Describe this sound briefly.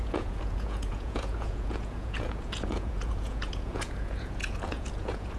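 Close-miked eating: chewing of spicy instant noodles and grilled chicken, with scattered sharp clicks over a low steady hum.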